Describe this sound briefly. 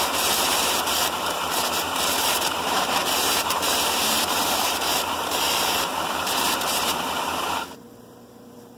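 Bench buffer running with a cloth buffing wheel charged with carnauba wax, a briar pipe bowl pressed against it: a steady rushing noise with irregular scuffs.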